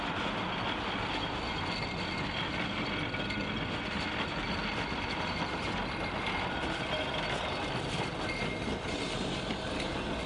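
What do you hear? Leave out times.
Double-deck electric tram running on street track, its steel wheels rumbling and clicking over the rails.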